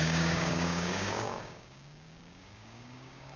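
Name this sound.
ultralight engine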